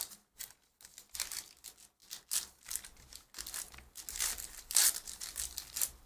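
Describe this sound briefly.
Wrapper of a Panini Prizm trading-card pack being torn and peeled open by hand, crinkling irregularly.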